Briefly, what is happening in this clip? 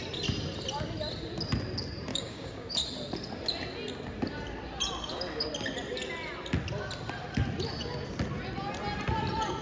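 Basketball bouncing on a hardwood gym floor during a game, the bounces echoing in a large hall over background voices.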